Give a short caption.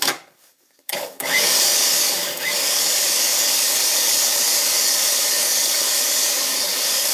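A few short clicks as the food processor is set up.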